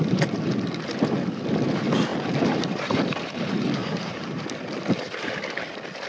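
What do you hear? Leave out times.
Wind buffeting the microphone and mountain-bike tyres rolling fast over a dirt trail on a downhill run, with irregular bumps and rattles from the bike over rough ground.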